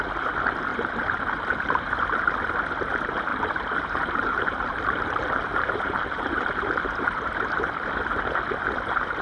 Utena, Lithuania, underwater at sinking pipe
hydrophones at the sinking pipe of the fountain